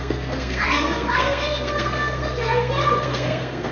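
Children's voices chattering and calling out, over a steady low hum.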